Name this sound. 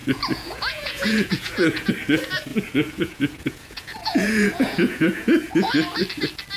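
laughter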